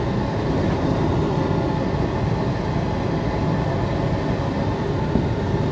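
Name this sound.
room noise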